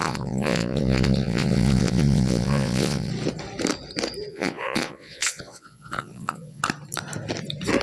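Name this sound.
chewing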